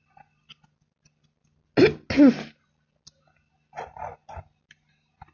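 A person coughs, a sharp burst and then a shorter pitched one about two seconds in, followed by a few faint short sounds.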